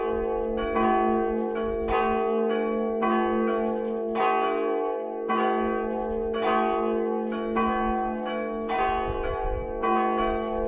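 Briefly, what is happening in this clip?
Three swinging bronze church bells, cast by the Fischer Brothers of Trnava and tuned roughly F♯, G♯ and C♯, ringing together in full peal.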